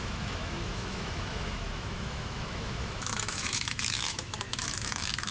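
Steady low rumble of street traffic. From about three seconds in, a dense crinkling and scraping of plastic wrapping as a wrapped package is handled and tied down with twine.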